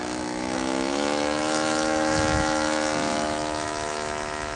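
Radio-controlled Piper Cub model airplane's engine and propeller in flight overhead. The engine note rises in pitch over about the first second and then holds steady, growing louder to a peak about halfway through before easing off a little.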